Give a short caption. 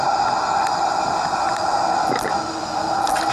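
Rolling bicycle heard from a camera mounted on it: a steady rush of tyre and wind noise with scattered sharp rattles from bumps in the road.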